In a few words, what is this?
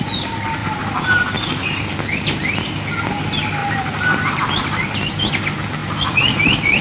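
bird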